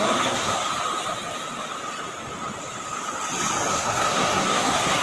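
Small waves breaking and washing up a sandy beach, the surf swelling twice, about a second in and again near the end. A thin steady high tone sits under the wash.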